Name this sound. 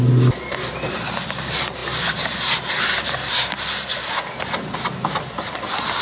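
woodworking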